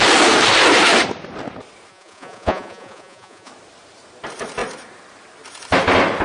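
A loud, dense rushing noise cuts off abruptly about a second in. It is followed by sharp weapon-fire bangs, each with a short rumbling tail: a single bang, then a quick cluster of three or four, then a louder pair near the end.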